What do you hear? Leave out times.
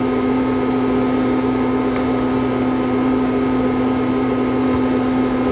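Steady low electrical hum.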